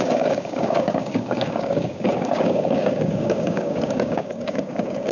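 Handling noise from a phone carried in the hand and jostled against clothing: rubbing and many irregular clicks and knocks.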